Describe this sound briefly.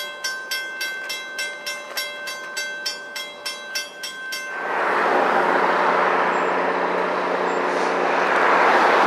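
Heritage passenger cars of the Royal Canadian Pacific train rolling by.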